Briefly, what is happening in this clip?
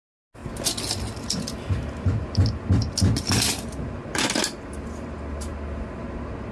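A bundle of thin metal painting sticks with painted plastic model parts clipped on, clicking and clattering against each other as it is handled and laid down on a cutting mat.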